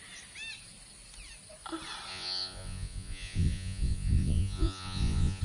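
Birds chirping in short calls. From about halfway a loud, irregular low rumble of wind buffeting the microphone takes over, with a woman's faint pained moans.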